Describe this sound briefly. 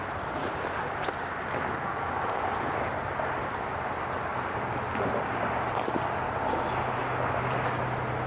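Steady outdoor background noise: an even rush.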